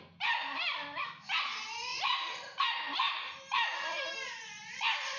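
Young Labrador puppy barking over and over, a string of about ten short, high-pitched barks, one every half second to a second.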